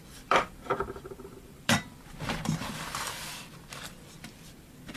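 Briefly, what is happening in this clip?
Small steel drill-chuck parts being cleaned by hand.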